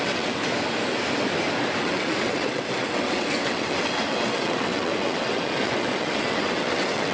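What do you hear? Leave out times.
Double-stack intermodal freight train rolling past close by: the steady, continuous noise of its cars' wheels running over the rails.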